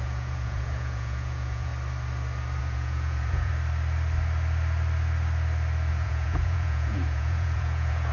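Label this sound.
mains hum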